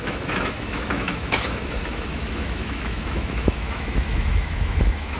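Loaded metal shopping cart rolling over asphalt: a steady rumble from the wheels, with the wire basket rattling and a few sharp knocks.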